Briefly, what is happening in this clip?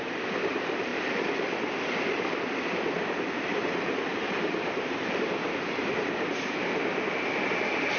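Taiwan Railways E1000 push-pull Tze-Chiang express train running past at speed: a loud, continuous rush of wheels on rail and coaches.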